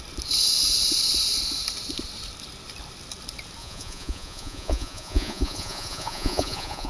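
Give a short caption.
Scuba regulator breathing underwater, heard through a camera housing.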